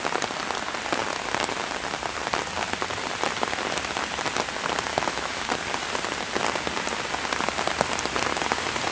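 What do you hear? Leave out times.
Heavy rain falling steadily onto a flooded street, drops splashing into the standing water and onto wet paving.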